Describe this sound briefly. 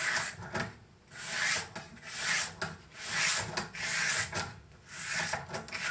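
240-grit sandpaper on a foam-backed sharpening stone, drawn across a knife edge clamped in a fixed-angle sharpening jig.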